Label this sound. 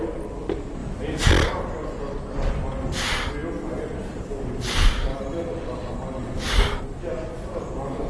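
breathing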